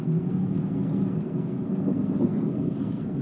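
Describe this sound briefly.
Diesel bus engine heard from inside the bus, running low at a stop.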